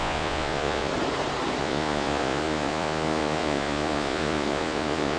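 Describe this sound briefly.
Shallow mountain river rushing over rocks in riffles and small rapids, a steady noise with no break.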